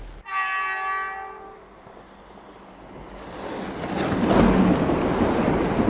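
A single bright bell-like chime strikes about half a second in and dies away over a second or so. Then the rushing of an E6 series Shinkansen passing at speed through snow swells up from about four seconds in and stays loud.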